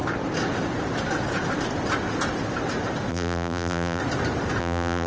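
Thunderstorm rain falling steadily, with drops ticking irregularly on a nearby surface. Near the end a low rumble of distant thunder builds.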